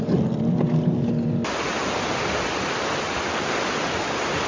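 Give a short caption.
An off-road SUV drives a rough track, its engine and tyre rumble heard from inside the cabin.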